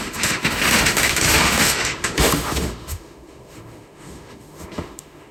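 Packaging of a folded t-shirt rustling and crinkling as it is opened by hand, for about three seconds, then only faint handling with a small click near the end.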